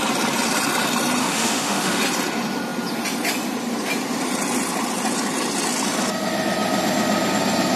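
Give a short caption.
Diesel locomotive engine running, a steady mechanical drone.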